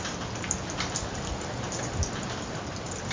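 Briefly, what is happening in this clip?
Steady rain falling, with many separate drops ticking close by at irregular moments.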